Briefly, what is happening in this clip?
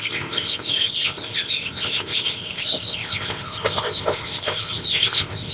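Chickens clucking, with a steady stream of quick, high chirps.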